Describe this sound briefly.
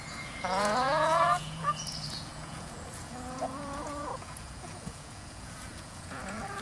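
Backyard hens clucking as they feed on a cantaloupe half.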